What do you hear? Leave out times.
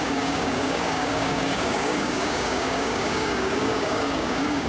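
A pack of dirt super late model race cars racing around the track, their V8 engines loud and steady, with the engine pitch wavering up and down as the cars go through the turns.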